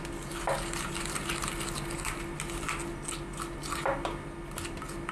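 Wooden spoon stirring a gritty paste of coarse sugar, toothpaste and cornstarch in a glass bowl: faint, irregular scrapes and clicks against the glass, with a low steady hum underneath.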